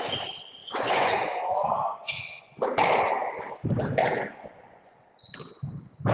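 Squash rally: the ball is struck by rackets and smacks off the court walls several times, each hit ringing briefly in the enclosed court, with short high squeaks of shoes on the wooden floor between shots.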